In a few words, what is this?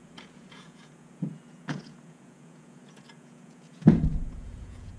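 car hatch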